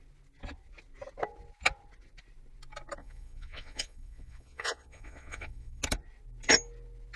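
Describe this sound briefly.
Milling machine running a 12 mm end mill in an R8 collet into a metal block.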